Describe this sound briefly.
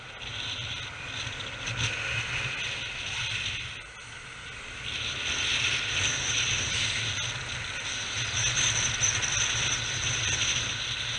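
Road and wind noise from a moving vehicle, heard through a camera mounted on it: a steady rushing with deep wind rumble on the microphone.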